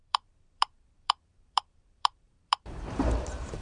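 Clock-like ticking: six sharp, evenly spaced ticks, about two a second, then faint room noise near the end.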